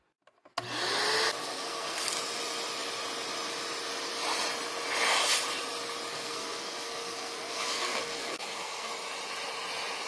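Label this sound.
vacuum cleaner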